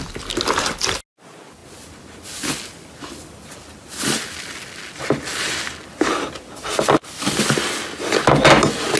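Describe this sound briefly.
Hands kneading and pressing slime studded with foam beads: many short sticky crackles and pops.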